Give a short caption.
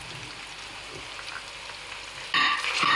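Chicken and carrots frying in a stainless-steel pot with a faint steady sizzle.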